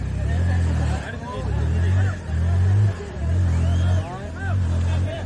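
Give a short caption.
Floodwater rushing over a road, with a crowd's voices calling out in the distance.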